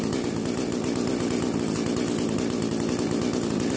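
Chainsaw engine running steadily at an even, unchanging pitch, with no revving.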